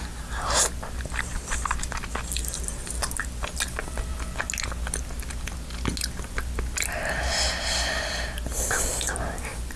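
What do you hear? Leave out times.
A person eating rice and curry by hand: steady wet chewing and lip-smacking, with many short clicks and smacks from the mouth.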